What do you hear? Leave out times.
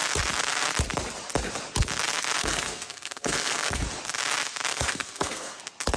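Consumer fireworks going off on the ground.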